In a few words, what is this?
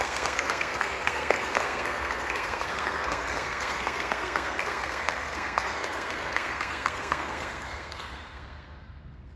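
audience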